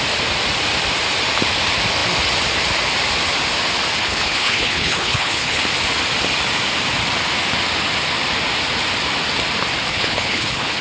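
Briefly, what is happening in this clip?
Heavy rain falling on the water of a fish pond, a steady even hiss of drops splashing on the surface.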